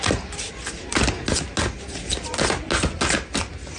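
A deck of oracle cards being shuffled by hand: a run of crisp, irregularly spaced snaps and slaps as the cards are pushed through each other.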